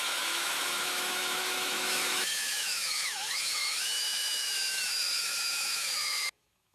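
Electric drills cutting sheet aluminum. First a corded drill with a sheet-metal cutting head runs steadily. About two and a half seconds in, a cordless drill driving a hole saw takes over, its pitch dipping sharply as it loads and then sinking slowly. The sound cuts off suddenly near the end.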